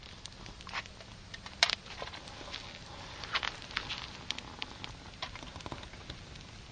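Small twig fire crackling, with irregular sharp pops and snaps, the loudest about one and a half seconds in.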